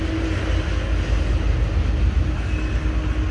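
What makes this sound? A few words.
sprayer engine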